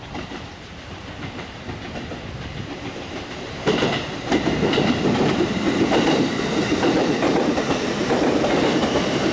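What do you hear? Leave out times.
JR Central 313 series electric multiple unit, six cars (2+4), passing through a station without stopping. It approaches.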